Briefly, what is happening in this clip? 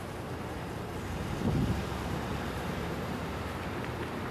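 Ford police car pulling away and driving off.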